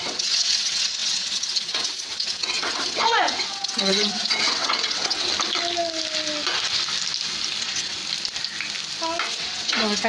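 Vegetable fritters (bora) sizzling steadily as they deep-fry in hot oil in a kadai, while a long metal spatula scrapes and turns them in the pan.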